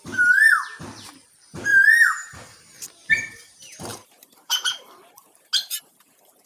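An animal's high, whistle-like call, repeated four times about a second apart, each rising then falling in pitch, followed by a few short clicks and scuffs.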